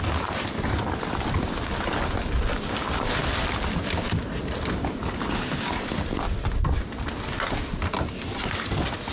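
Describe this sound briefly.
Tarpaulin sled cover rustling as it is pulled over a loaded sled and tied down with rope, with scattered clicks and knocks from the handling.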